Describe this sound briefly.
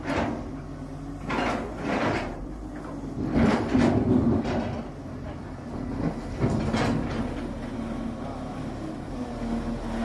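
JCB long-reach excavator's diesel engine running steadily while it works.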